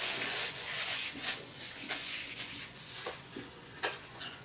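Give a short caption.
Rustling and crinkling of food packaging handled by hand at a table, with sharp clicks and taps of containers and tableware.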